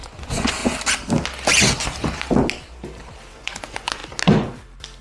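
Cardboard box and packing material rustling and knocking as a small electric scooter is lifted and worked out of it, with scattered thuds and one louder thump about four and a half seconds in.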